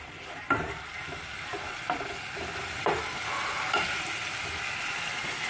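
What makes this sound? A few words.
stirring pot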